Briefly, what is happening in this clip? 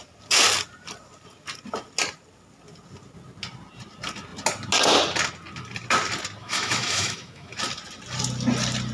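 Coconut milk poured and squeezed out of plastic bags into a large aluminium wok: liquid splashing and plastic crinkling.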